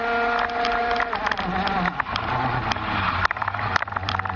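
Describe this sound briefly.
Racing engine heard from the onboard camera at the handlebars, revving up in long climbs and dropping back several times.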